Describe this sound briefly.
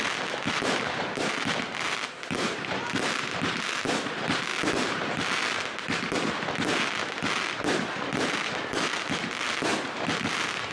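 Heron firework cake firing shot after shot.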